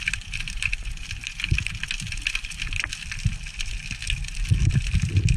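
Underwater ambience heard through a camera housing: a steady crackle of faint, sharp clicks, with a few dull low thumps of water moving around the camera, a cluster of them near the end.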